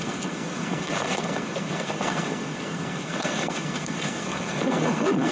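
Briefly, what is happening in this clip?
Hands packing small metal gear into a fabric pouch.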